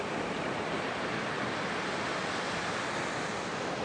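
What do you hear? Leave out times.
Small sea waves breaking and washing up a sandy beach.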